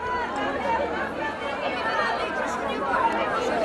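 A crowd of many people talking at once, their voices overlapping into a steady chatter.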